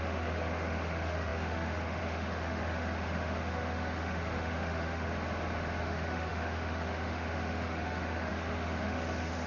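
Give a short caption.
Steady cabin drone of a light touring aircraft in cruise: engine and propeller hum that holds level throughout.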